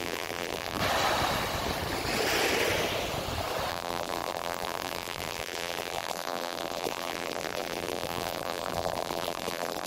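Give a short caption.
Sea waves breaking and washing onto the shore.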